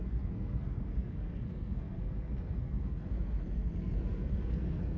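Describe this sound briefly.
Steady low rumble of a car heard from inside the cabin as it drives over a snow-covered road, engine and tyre noise together.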